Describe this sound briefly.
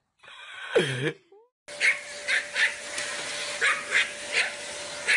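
A small dog, a Pomeranian, yipping in short sharp barks, about a dozen of them, over a steady hum with one constant tone.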